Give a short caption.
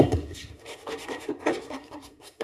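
Razor-blade scraper scraping old glued felt off the steel bottom of a tool box drawer: rapid, rasping strokes of blade on sheet metal, in several bouts broken by short pauses.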